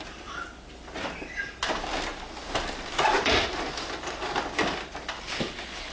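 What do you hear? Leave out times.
Handling noise from a mini-split's plastic indoor head unit and its insulated line set: rustling, scraping and irregular knocks as the unit is lifted and hung on its metal wall mounting plate.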